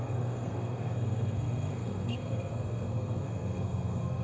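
Night insects chirring steadily over a low, even background rumble, with one brief high chirp about halfway through.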